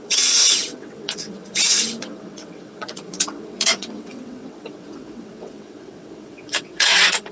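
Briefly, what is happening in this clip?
A bark-covered log blank being clamped in a wood lathe's four-jaw chuck: three short rasping scrapes and a few sharp clicks of metal and wood handling.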